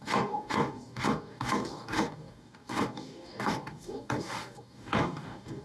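Kitchen knife cutting carrots into thin strips on a plastic cutting board: a sharp knock about every half second, with a light scrape of the blade between strokes. Near the end comes the loudest knock, as the knife cuts through a shiitake mushroom.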